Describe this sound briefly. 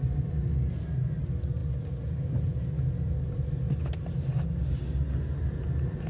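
Car engine and tyres heard from inside the cabin as a steady low rumble while creeping in slow traffic, the engine note rising and falling gently a few times, with a few faint clicks.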